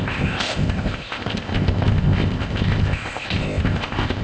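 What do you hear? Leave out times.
Mountain bike ridden along a dirt trail: wind buffeting the GoPro's microphone as a steady low rumble, with the tyres and the rattling bike making many quick, irregular knocks and clicks.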